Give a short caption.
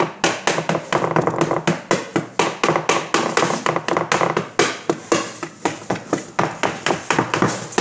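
A metal fork jabbing repeatedly into pizza dough.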